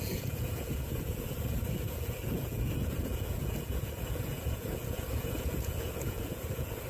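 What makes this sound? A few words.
bicycle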